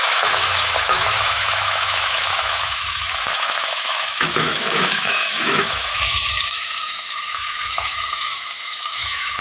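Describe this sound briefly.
Turmeric-and-salt-rubbed fish pieces frying in hot oil in a kadai: a steady sizzling hiss.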